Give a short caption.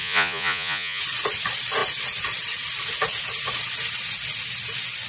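Oil sizzling steadily in a frying pan as chopped aromatics sauté.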